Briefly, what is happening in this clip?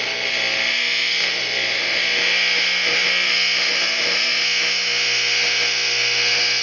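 TIG welding arc buzzing steadily through one continuous weld.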